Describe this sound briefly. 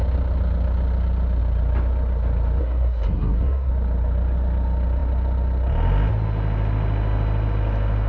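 Skid steer's diesel engine running steadily as the machine backs down off a trailer.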